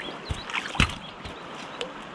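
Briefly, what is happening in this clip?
A river flowing, faint and steady.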